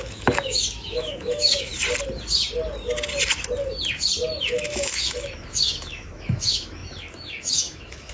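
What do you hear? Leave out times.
Small birds chirping outdoors, many quick high chirps in close succession.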